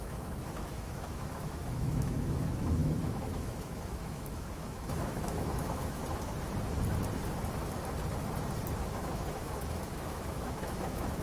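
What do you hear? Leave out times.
Steady heavy rain with scattered sharp drop ticks and thunder rumbling low.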